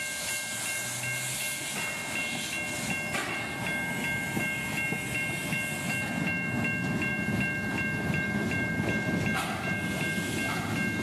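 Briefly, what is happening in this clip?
Steam locomotive hissing loudly as it pulls away.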